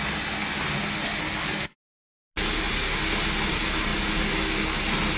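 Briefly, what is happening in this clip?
Bath bomb fizzing as it dissolves in bathwater: a steady hiss.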